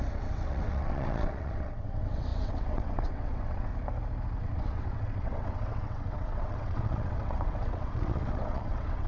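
Motorcycle engine running while riding, heard from the bike with heavy wind rumble on the microphone. The sound changes briefly about one and a half seconds in.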